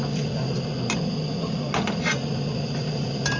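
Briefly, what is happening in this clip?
Utensils clinking against dishes: about half a dozen sharp, irregular clinks over a steady low hum.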